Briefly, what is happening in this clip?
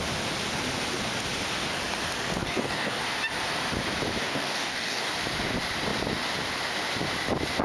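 Heavy thunderstorm rain and wind making a steady, loud hiss.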